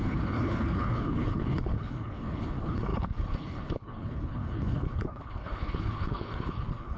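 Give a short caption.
Hero Xpulse 200's single-cylinder engine being ridden hard off-road, its pitch rising and falling again and again as the throttle opens and closes. Frequent sharp knocks and rattles run through it.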